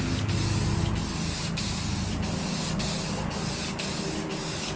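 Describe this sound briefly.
Aerosol spray can of lacquer clear coat spraying in one steady, continuous hiss.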